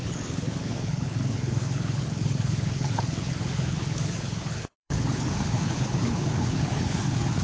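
Steady low rumble of outdoor background noise, broken by a sudden brief dropout about four and a half seconds in.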